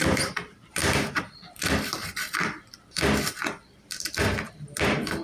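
Kitchen knife slicing banana pepper into rings on a plastic cutting board, the blade knocking on the board with each cut. There are about nine cuts at an uneven pace, roughly one or two a second.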